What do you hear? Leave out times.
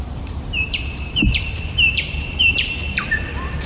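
Small birds chirping.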